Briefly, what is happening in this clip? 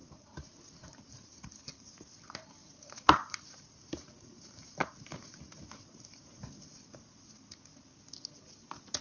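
Hands squeezing and crumbling broken reformed gym chalk: a continuous crisp, crunchy crackle of powder and small lumps, with scattered sharper cracks as pieces snap.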